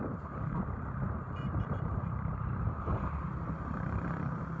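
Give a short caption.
Motorcycle engine running steadily at cruising speed, with a continuous rush of wind over the microphone.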